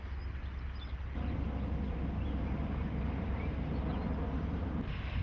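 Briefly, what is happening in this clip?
Outdoor wind noise buffeting the camcorder microphone over a steady hiss.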